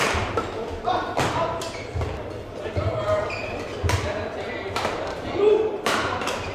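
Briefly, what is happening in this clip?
Badminton rackets striking a shuttlecock again and again in a rally, each hit a short sharp crack echoing in a large sports hall.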